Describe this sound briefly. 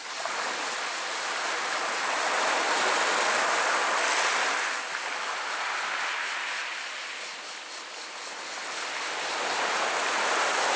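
Small sea waves breaking gently and washing up over a pebble beach.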